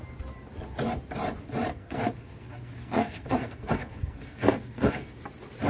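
Fresh coconut meat being grated: a coconut half scraped against a hand grater in rasping strokes, about two or three a second.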